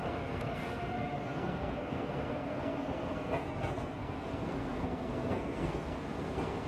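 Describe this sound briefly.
Nankai 50000 series Rapi:t electric train standing at the platform.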